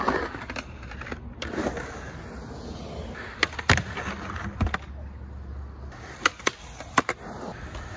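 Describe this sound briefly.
Skateboard rolling on concrete, a steady rumble of hard wheels broken by several sharp clacks as the board strikes the ground.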